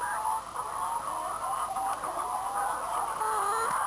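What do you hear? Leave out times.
A flock of brown laying hens clucking and calling over one another, a continuous chatter of many short, wavering calls without a break.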